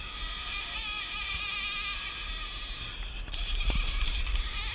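Big-game fishing reel's drag running as a hooked tuna pulls line off: a steady high-pitched whine with a wavering pitch, over a low rumble of wind and the boat.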